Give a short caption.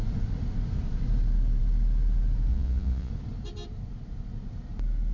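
Steady low rumble of road and engine noise inside a car moving through dense city traffic, with several short horn toots from the surrounding cars and motorbikes.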